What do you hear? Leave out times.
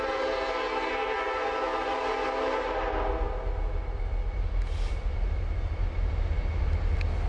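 Freight locomotive air horn sounded by CN 5789, an EMD SD75i, as the train approaches: three long blasts, the last the loudest.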